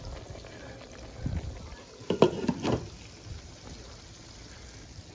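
Chicken pieces frying in hot oil in a pan: a steady, faint sizzle, with a few knocks and clatters about two to two and a half seconds in.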